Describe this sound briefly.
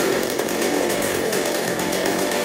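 McCulloch two-stroke chainsaw running steadily on a cold start.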